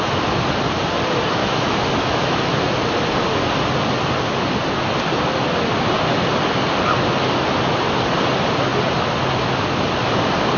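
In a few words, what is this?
ocean waves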